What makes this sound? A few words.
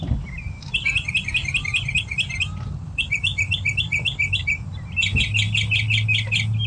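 bird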